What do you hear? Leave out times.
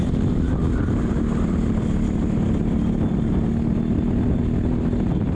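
Racing kart engine running at speed.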